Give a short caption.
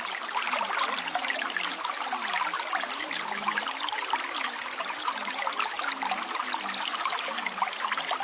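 Steady running water, a trickling stream with many small quick splashes and bubbles, at an even level. It serves as the audible masking layer of a subliminal affirmations track.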